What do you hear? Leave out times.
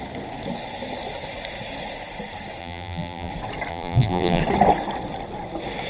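Underwater sound of a scuba diver breathing through a regulator: gurgling bursts of exhaled bubbles alternating with short hisses of inhaled air, over a steady wash of water.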